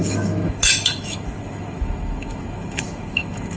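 A metal spoon clinking against a ceramic plate, with two sharp clinks about half a second in and a few fainter taps near the end.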